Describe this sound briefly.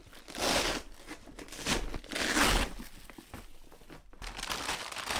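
Cardboard delivery box being unpacked: packing tape slit and torn, flaps pulled open, and plastic and foil insulated packaging rustled and crinkled. The rustles come and go, with two quieter pauses.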